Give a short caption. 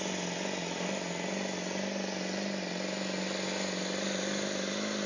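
Ford pickup's diesel engine held at high, steady revs under full load while pulling a weight-transfer sled.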